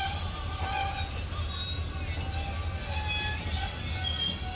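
Passenger railcars rolling slowly past, their steel wheels squealing and squeaking against the rails over a steady low rumble, with one sharp high squeal about one and a half seconds in.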